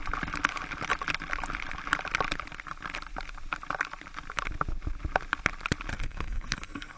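Waterfall water splashing and spattering close by: a steady rush crowded with many sharp drips and splats.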